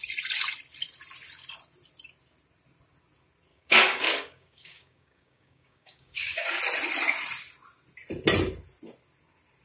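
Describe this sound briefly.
Water poured into a large aluminium pot of beef masala in several splashing pours, thinning it to a gravy.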